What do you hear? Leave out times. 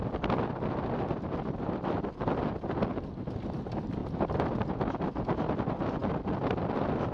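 Horse-drawn training cart moving at speed: wind buffeting the microphone over the rattle and knocking of the cart and the horse's hooves on a dirt track.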